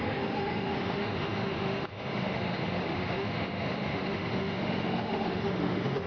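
Jawa 638 two-stroke twin-cylinder engine running steadily on a test stand, with a brief drop in the sound about two seconds in.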